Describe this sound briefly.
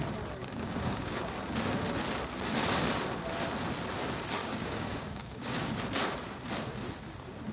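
Heavy wind-driven rain pounding on a car's windshield and roof, heard from inside the cabin, swelling in surges as gusts drive it harder.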